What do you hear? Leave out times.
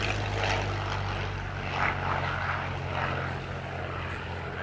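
Curtiss P-40 fighter's piston engine droning in a display pass.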